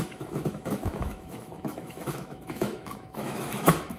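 Small cardboard box being opened by hand: irregular rustling, scraping and tapping of the flaps and packed contents, with one sharp knock near the end.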